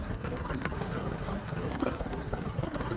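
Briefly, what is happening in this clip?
Motorcycle, a chopper, running steadily at road speed, its engine note buried under wind rushing over the microphone.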